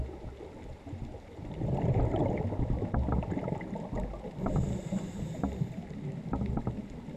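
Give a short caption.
A scuba diver breathing through a regulator underwater: a short hiss on each inhale.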